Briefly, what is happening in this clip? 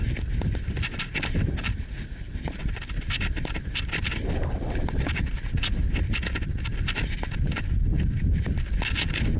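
Skis scraping and hissing over snow through a run of turns, with irregular sharp scrapes, under heavy wind rumble on the action camera's microphone.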